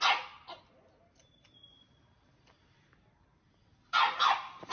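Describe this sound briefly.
A dog barking in three bouts of quick, sharp barks.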